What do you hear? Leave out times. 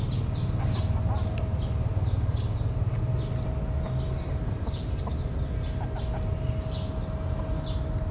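A kitten eating wet cat food and dry kibble close to the microphone: a quick, irregular run of small smacks and crunches.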